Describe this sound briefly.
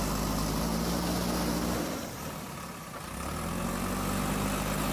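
JCB backhoe loader's diesel engine revving up under load and easing back toward idle several times as the front loader bucket pushes and scoops soil and rocks.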